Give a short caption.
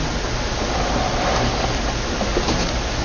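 Steady low background rumble, with a few faint clicks as the multimeter test leads are held against the capacitor's wires.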